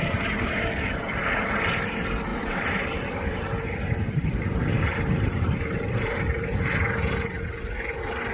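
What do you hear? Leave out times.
Helicopter flying overhead.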